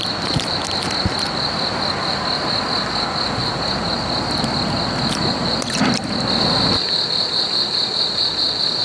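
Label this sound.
insects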